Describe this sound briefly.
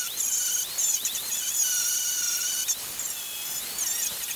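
Electric angle grinder with a flap disc sanding a carved wooden shovel: a high motor whine over the rasp of the abrasive on wood, wavering as the disc is worked across the surface.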